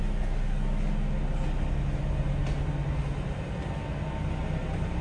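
Steady low machinery hum heard inside a ship's accommodation corridor, from the ship's running machinery and ventilation, with a couple of faint knocks.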